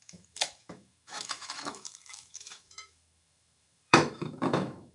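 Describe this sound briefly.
Clear glitter slime packed with beads being kneaded and pressed by hand: a string of sharp, sticky pops and clicks at an uneven pace.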